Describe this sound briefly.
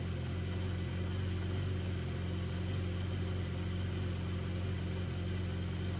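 BMW S1000R's inline-four engine idling steadily while its new manual cam chain tensioner is tweaked to quiet the cam chain noise.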